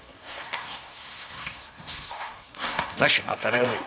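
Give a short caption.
Cordless ratchet running in several short bursts on exhaust fasteners under a car.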